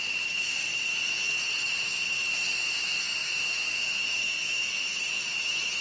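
F-16 fighter's jet engine running steadily on the ground: a loud, steady high-pitched whine over an even rush of jet noise.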